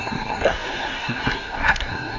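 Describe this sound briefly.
Scuba diver breathing underwater through an OTS full-face mask, heard from under the water.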